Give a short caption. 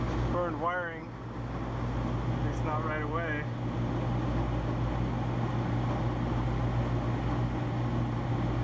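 Air-conditioning condenser fan motor running with a steady low hum while the compressor stays off: the unit has a stopped compressor.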